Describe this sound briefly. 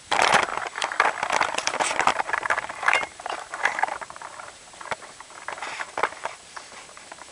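Footsteps on sandy, gravelly ground.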